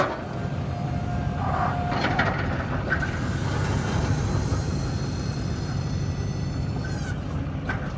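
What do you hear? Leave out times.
A 2007 GMC 2500HD pickup's engine idling steadily. A few sharp knocks come through, and at times a higher whine rises and falls over it.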